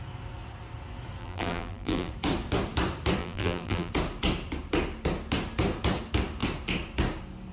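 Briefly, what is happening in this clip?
Bread dough being kneaded by hand on a stainless steel worktable.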